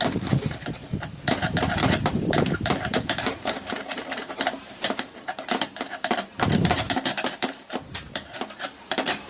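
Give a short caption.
Hand screwdriver turning screws in a sheet-metal machine housing: a dense run of rapid clicks and metal scraping, with knocks from handling the case.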